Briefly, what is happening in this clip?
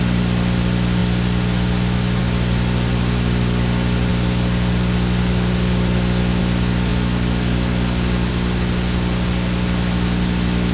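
Steady hiss with a low electrical hum under it, unchanging throughout: noise of a blank stretch of tape or transfer with no recorded sound on it.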